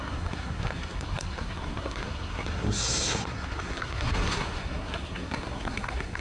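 Rain falling, with many close raindrop ticks over a low wind rumble. There is a brief hiss about three seconds in.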